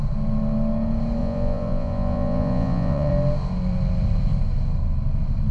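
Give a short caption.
Car engine and road noise heard from inside the cabin at speed: a dense low rumble.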